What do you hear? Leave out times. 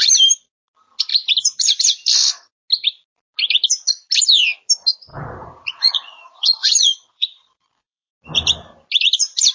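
European goldfinch singing: fast twittering phrases with rapid trills, broken by short pauses.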